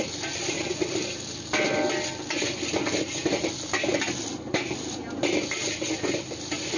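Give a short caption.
Steel spatula repeatedly scraping and clanking against a large steel wok as egg fried rice is stir-fried and tossed, with a steady sizzle of frying underneath and short metallic rings after some strikes.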